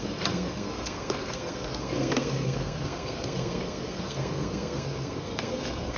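Fish and meat sizzling on a grill, a steady hiss with a few sharp clicks scattered through it.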